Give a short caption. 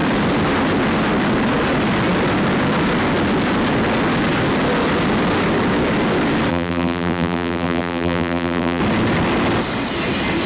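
Union Pacific double-stack container train's cars rolling past close by: a steady, loud rumble of steel wheels on rail.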